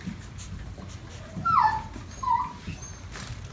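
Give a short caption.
Maltese puppies whimpering and yipping while they play-wrestle.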